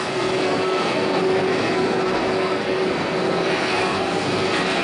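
Jet engines of a Solaseed Air Boeing 737-800 running as it moves along the runway: a steady drone with a held tone.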